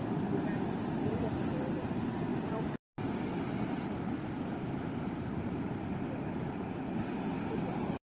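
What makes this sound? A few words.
ocean surf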